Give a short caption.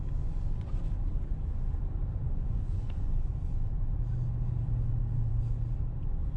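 Steady low rumble of tyres and engine inside a moving car's cabin.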